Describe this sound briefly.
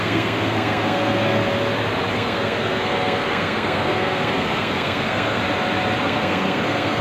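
Steady machine noise, an even whir with a few steady hum tones in it, like running refrigeration machinery with its fans and compressors going.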